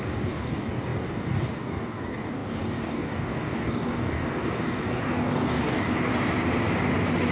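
Coaches passing on a city street: steady diesel engine and tyre noise, growing louder toward the end as another coach approaches, with short hisses about four and a half and five and a half seconds in.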